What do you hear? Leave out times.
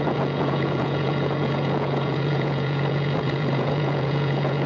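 Commercial fishing boat's engine running steadily under way, a constant low drone with a strong hum that does not change.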